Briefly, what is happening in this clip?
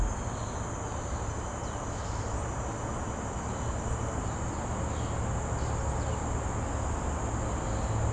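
Steady high-pitched chorus of forest insects, with scattered short chirps over it and a low rumble underneath.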